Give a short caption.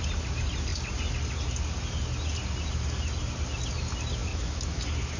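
Garden ambience: a water fountain running in the wind, a steady low rumble underneath, with birds chirping on and off throughout in short falling chirps.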